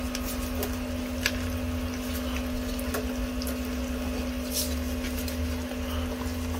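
A faint steady low hum with a few scattered light clicks and taps.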